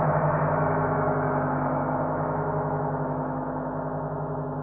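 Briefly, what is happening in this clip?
A 32-inch bubble drop gong played with a large soft mallet, ringing on without a break.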